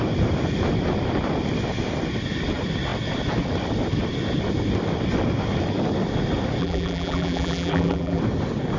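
Wind rushing over the microphone of a camera on a moving bicycle, mixed with traffic and wet-road noise, with a faint steady high tone above it.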